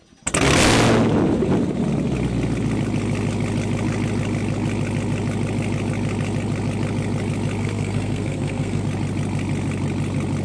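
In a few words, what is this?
car exhaust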